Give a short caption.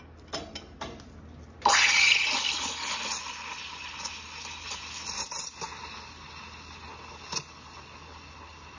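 Espresso machine steam wand: two short bursts of hissing.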